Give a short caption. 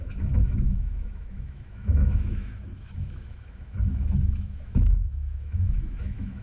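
Small boat drifting at sea: an uneven low rumble of wind on the microphone and water slapping against the hull, with scattered knocks.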